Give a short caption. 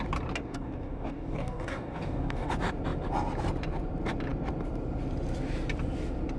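Clicks, scrapes and jangling from things being handled close to the microphone inside a car, over a steady low hum of the car's cabin.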